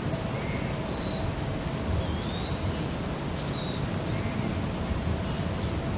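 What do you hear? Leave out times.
Steady, high-pitched drone of a summer insect chorus, with scattered faint short chirps over it. A few dull low thumps.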